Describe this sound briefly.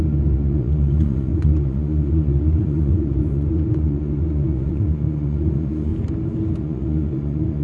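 Cabin noise of a Boeing 777-200 taxiing: the steady rumble of the jet engines at taxi power and the aircraft rolling on the taxiway.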